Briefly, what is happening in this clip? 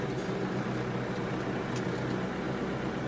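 Diesel engine of a 75-horsepower New Holland loader tractor running steadily.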